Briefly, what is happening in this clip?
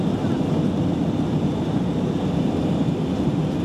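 Steady cabin noise of an airliner in flight: jet engines and rushing air, heard from inside the cabin.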